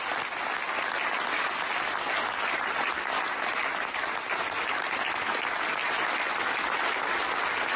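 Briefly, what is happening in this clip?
Large audience giving a standing ovation: dense, steady applause of many people clapping, with no break.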